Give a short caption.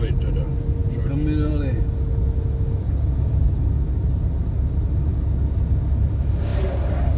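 Car engine and road noise heard from inside the cabin while driving, a steady low drone.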